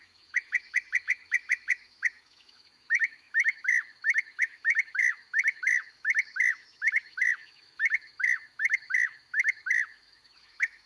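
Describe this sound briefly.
European bee-eaters calling.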